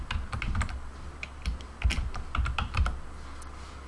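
Typing on a computer keyboard: a quick run of keystrokes in the first second, a short pause, then a second run from about two to three seconds in.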